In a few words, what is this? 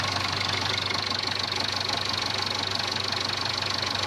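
tractor engine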